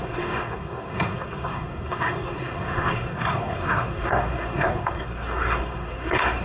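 A spoon stirring fox nuts in a sticky jaggery coating in a nonstick frying pan: scattered light clicks and scrapes of the spoon against the pan, over a faint low steady hum.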